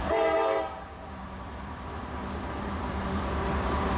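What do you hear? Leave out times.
CSX diesel freight locomotives rumbling past at close range.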